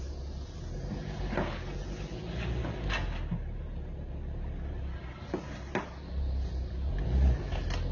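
Porsche Cayenne running at low speed while being manoeuvred, a steady low engine rumble, with a few sharp clicks, the loudest about one and a half seconds in and about five and a half seconds in.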